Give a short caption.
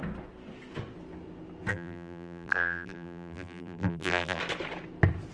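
Ice cubes clinking into a glass jar and liquid pouring over them as iced coffee is made, amid scattered knocks and clinks of glassware and kitchen things, over a faint steady hum.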